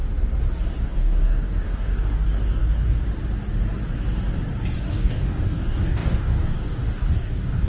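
Street traffic running steadily with a low rumble, with a few faint clicks.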